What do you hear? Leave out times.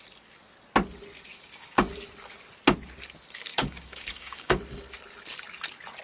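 Water poured from a jug trickling onto fresh herbs in a stainless steel bowl while a hand swishes and presses them.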